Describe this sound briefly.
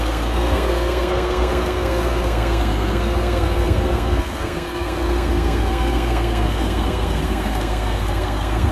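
Heavy diesel engine of construction machinery running steadily at a constant pitch.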